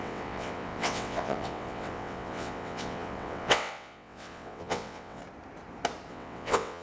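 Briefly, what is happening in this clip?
Hard plastic side-mirror frame and housing clicking and knocking as they are handled, a dozen or so irregular sharp taps over a steady hiss.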